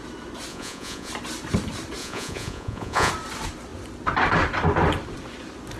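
Light knocks and taps of small objects handled on a tabletop, with one brief rustle. The loudest is a quick cluster of knocks about four and a half seconds in.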